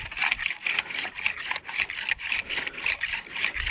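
Close, dense crackling and rustling from dry soil and grass being handled while a dug target is searched for, many small irregular scrapes and clicks a second.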